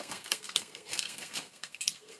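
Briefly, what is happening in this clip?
Hands handling a tape-wrapped, brown-paper-covered cardboard box and cutting into it with a utility knife: a busy, irregular run of clicks, taps and crinkles of paper and tape.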